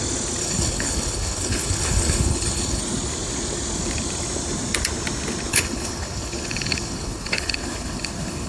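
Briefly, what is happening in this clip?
Bicycle rolling along a paved trail.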